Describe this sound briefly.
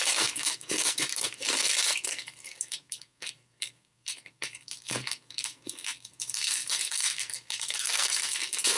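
Foil trading card pack wrappers being torn open and crinkled by hand, in four bouts of crackling with short pauses between, along with the cards inside being handled.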